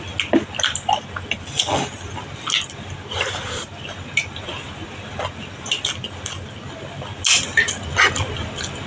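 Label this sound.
chewing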